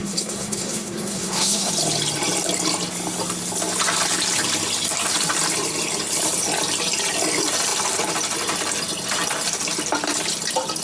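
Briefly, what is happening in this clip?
Water running from a tap and splashing, with scattered light knocks and clinks throughout.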